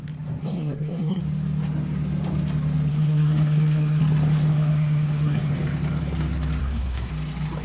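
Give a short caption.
A motor vehicle engine running with a steady hum.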